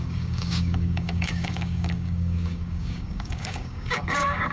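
Steady low electric-motor hum from the fishing kayak's motor, with one sharp click about one and a half seconds in and a short rattle near the end.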